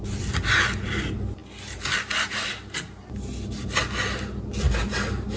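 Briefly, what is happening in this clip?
Kitchen knife sawing through a tomato on a wooden cutting board: several bursts of short scraping strokes through the skin and flesh.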